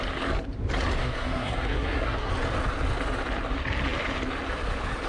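Hardtail mountain bike riding fast down a loose dirt trail: wind rushing over the action-camera microphone as a steady low rumble, mixed with the hiss and crunch of the tyres over loose dirt and gravel. The high end dulls briefly about half a second in.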